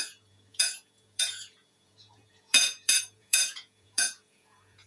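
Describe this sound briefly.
Metal spoon clinking against a bowl as mango salad is tossed and mixed.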